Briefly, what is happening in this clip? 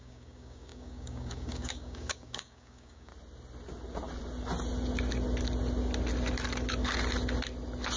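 Automated photogrammetry rig cycling through its shots.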